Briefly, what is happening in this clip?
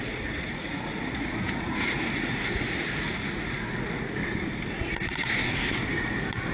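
Skis sliding and scraping over snow during a downhill run, with wind noise on the camera microphone.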